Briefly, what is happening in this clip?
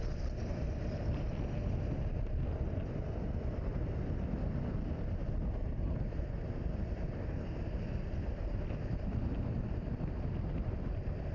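Steady wind noise buffeting an action camera's microphone on a moving motorcycle, over the running of a Honda CB500X's parallel-twin engine.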